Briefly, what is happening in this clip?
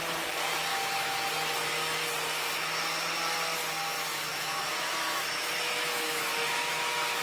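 Corded angle grinder running steadily, its abrasive disc grinding paint off the sheet-steel of an old tool box. The motor's pitch wavers slightly as the disc is pressed against the metal.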